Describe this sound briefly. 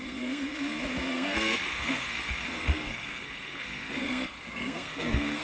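Motocross dirt bike engine heard from the rider's helmet, revving up and falling back again and again as it accelerates and shifts around the track. Wind rushes over the microphone, and there are a few short low thumps.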